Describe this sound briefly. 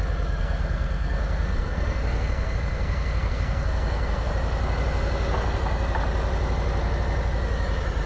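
2019 Harley-Davidson Low Rider's Milwaukee-Eight V-twin idling steadily with a deep, even rumble.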